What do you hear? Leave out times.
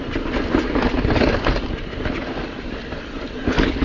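Mountain bike riding fast down a rocky, rooty forest singletrack: tyres rolling and the bike rattling and clattering over rocks, a continuous stream of knocks and clicks.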